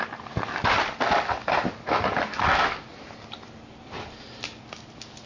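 Candy wrapper and packaging crinkling and rustling in a child's hands, in irregular bursts with the loudest about half a second in and another about two seconds in, then only light scattered clicks.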